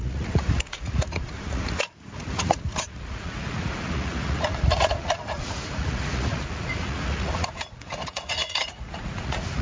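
Light metallic clinks and rattles of a brass oil lantern's glass globe and wire guard being handled, scattered through a steady rushing background noise.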